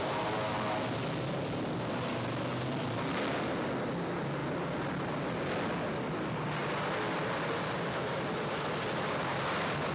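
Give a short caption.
Engines of several small winged sprint-style racing karts running on a dirt track, loud and continuous, with ATV engines among them, echoing under the arena roof.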